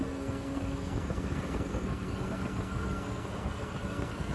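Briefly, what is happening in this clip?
A recently overhauled Suzuki 140 hp four-stroke outboard runs steadily at speed, pushing the boat along, with the rush of water and wake underneath. Its pitch shifts slightly a few times.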